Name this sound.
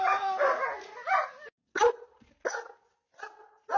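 dog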